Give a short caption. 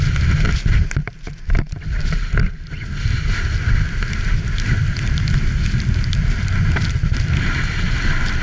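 Towed sled hissing and scraping over snow, with frequent knocks and jolts over bumps, while a snowmobile engine drones steadily ahead. The rush of noise briefly drops out a few times.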